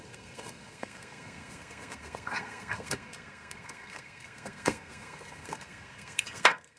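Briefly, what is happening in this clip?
Handling noise from hands and a phone held close under a truck: rustles, light clicks and knocks.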